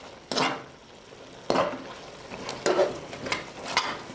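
Metal slotted spatula stirring and scraping mutton karahi in a karahi-shaped pressure cooker, with several scraping strokes over a steady sizzle of meat frying in oil. This is the bhunai stage, browning the meat over high heat.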